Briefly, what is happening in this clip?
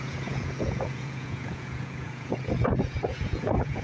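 Road noise from riding in a moving vehicle: a steady engine hum under irregular gusts of wind on the microphone, with other traffic passing close by.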